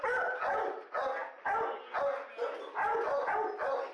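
Dog barking repeatedly, about two barks a second.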